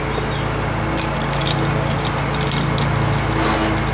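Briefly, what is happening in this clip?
Small metallic clicks and taps from the governor and fittings of a Victor phonograph spring motor being handled by hand.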